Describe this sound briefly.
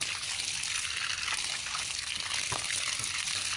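Garden hose jet spraying water onto a car's AC condenser fins and cooling fan.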